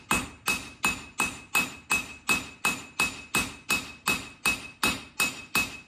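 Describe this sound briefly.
Hand hammer striking a thin 16-gauge sheet-steel flower cut-out on an anvil, cold-texturing the petals, each blow ringing with a high tone.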